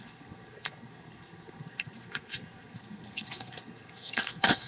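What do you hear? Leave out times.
Clear plastic and paper crinkling and crackling as a clear stamp sheet is handled on a paper mailing envelope.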